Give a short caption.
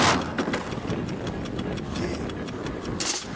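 Skateboard wheels rolling over asphalt and ramps, with several sharp clacks of the board hitting ramp and ground.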